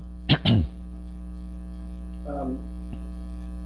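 A man with a cold clearing his throat twice in the first second, over a steady electrical mains hum that carries on after it.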